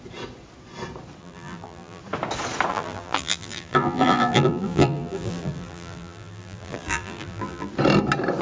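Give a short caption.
Tongue-and-groove pliers gripping and turning a stainless steel pipe union on the bottom port of a stainless steel UV disinfection chamber.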